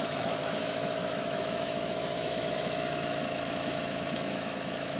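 Old Evinrude 4-horsepower two-stroke outboard motor idling steadily, its fast, even firing unchanged throughout.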